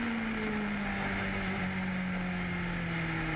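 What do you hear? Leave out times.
Onboard sound of a Lotus 91's Cosworth DFV V8 at racing speed, its note rising and falling through gear changes and corners.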